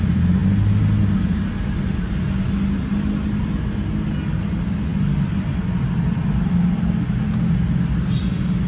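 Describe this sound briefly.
Steady rumble of engines and tyres in slow, stop-and-go city traffic of cars and motor scooters.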